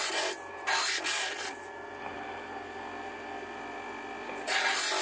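A stone cabochon pressed against the spinning, water-fed disc of a flat lap grinder, giving gritty rasping strokes at the start, about a second in and near the end, over the machine's steady motor hum.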